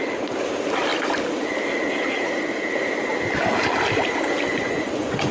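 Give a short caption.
Shallow creek water sloshing and splashing around a person's legs as she wades in.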